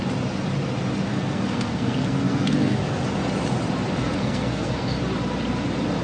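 Steady low hum of a running motor vehicle engine, even throughout, with a few faint ticks over it.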